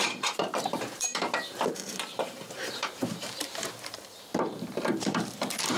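Metal hand tools clinking and tapping against bolts and brackets as a half-inch socket is worked onto an engine-mount bolt in a car's engine bay: irregular light clicks and clinks.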